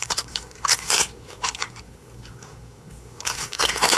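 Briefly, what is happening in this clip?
Dum Dums lollipop wrapper being crinkled and unwrapped by hand: a few scattered rustles.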